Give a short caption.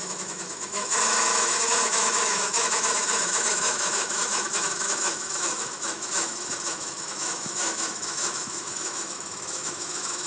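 Steady whirring hiss from a busted laptop running in the background, the noise of its fault.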